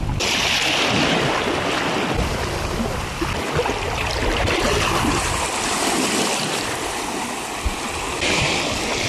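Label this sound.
ocean waves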